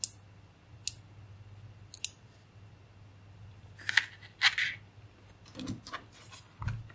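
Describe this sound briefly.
Small metal magnet balls clicking as they snap onto each other.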